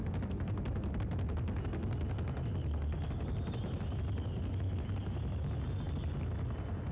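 Paso Fino horse's hooves drumming on the competition sound board in the fast, even four-beat paso fino gait: a rapid staccato of hoof strikes, about ten a second, with no break.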